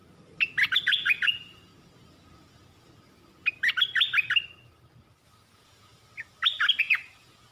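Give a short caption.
Stripe-throated bulbul singing.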